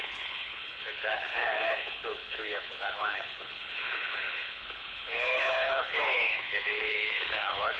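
Another station's voice coming in over a Baofeng GT-5TP handheld VHF transceiver, answering a half-watt test call: radio speech from the handset's small speaker, thin and cut off above the mid-range, over a steady hiss of static.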